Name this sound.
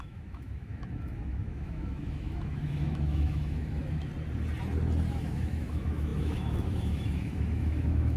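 vehicle engine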